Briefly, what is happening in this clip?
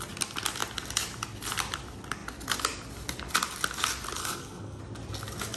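Paper bag of cane sugar being opened by hand.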